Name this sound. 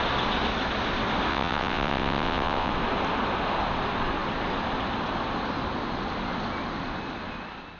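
jet engine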